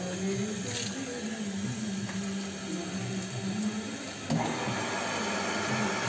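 The electric motor of a CRI vertical multistage pump on a reverse-osmosis plant, running with a steady hum just after start-up. About four and a half seconds in there is a sharp click, and the running noise then gets louder and fuller.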